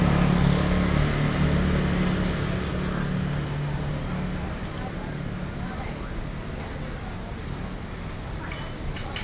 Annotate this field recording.
Street after work, Sony PCM D50 + Soundman OKM II